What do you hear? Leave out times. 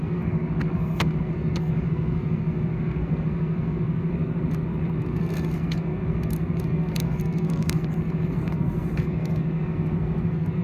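Steady cabin drone of an Airbus A318 on the ground: a constant low hum with a steady tone above it over an even rumble.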